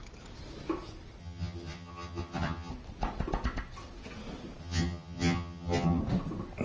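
Scattered light metallic knocks and clinks as a new steel cylinder sleeve is handled and set by hand into a bore of a Farmall Super M engine block, the steel knocking against the cast-iron block.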